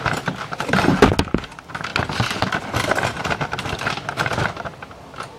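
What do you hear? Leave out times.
Ratchet wrench clicking in quick runs as the brake caliper bolts are tightened.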